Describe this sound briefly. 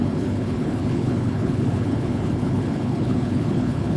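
Carrier window air conditioner running: compressor and condenser fan giving a steady, even hum and rush, heard close to the rear coil of a unit that is short of refrigerant.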